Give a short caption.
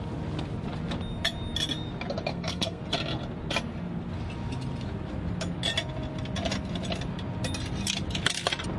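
Glass globe and metal frame of a Coleman Northern Nova gas lantern being fitted into place: a scatter of light clicks and clinks of glass and metal, several in quick succession.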